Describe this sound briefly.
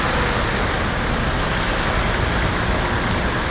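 Road traffic noise.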